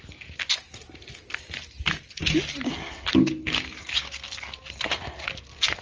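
A dog vocalising briefly from about two and a half to four seconds in, with light clicks and scuffs scattered around it.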